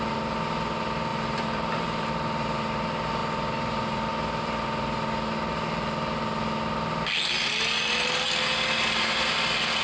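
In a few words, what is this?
angle grinder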